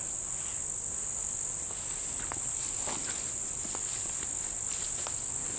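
Grasshoppers chirring in a steady, continuous high-pitched chorus, with a few faint ticks under it.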